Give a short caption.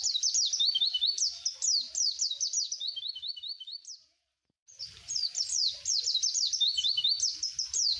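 White-eye (pleci) singing in the wild.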